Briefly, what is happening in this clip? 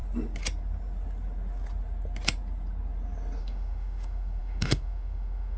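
Baseball trading cards being flicked one at a time off a hand-held stack, each card giving a short, sharp snap, about five of them at uneven intervals, over a steady low hum.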